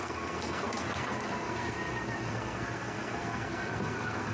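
A few light knocks and rubs as a radiator and its hose are worked down into a car's engine bay, over a steady low hum and a faint thin tone that slowly falls in pitch.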